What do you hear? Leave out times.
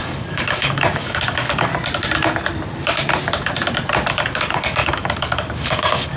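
Continuous fast typing on a GMMK Pro mechanical keyboard with lubed Tecsee Kingfisher switches, an aluminium plate, case and PCB foam and PBT keycaps.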